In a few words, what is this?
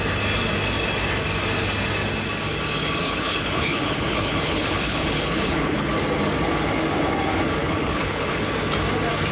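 lathe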